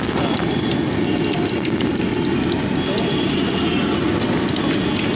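Battered garlic chops deep-frying in a wok of hot oil: a steady sizzle with many small crackling pops.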